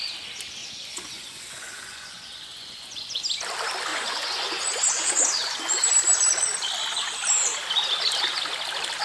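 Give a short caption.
Woodland birds singing.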